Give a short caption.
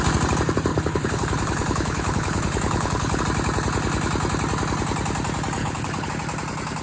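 A 25 hp single-cylinder diesel engine running at a steady speed and belt-driving a piston air compressor, with a steady chugging from its firing strokes.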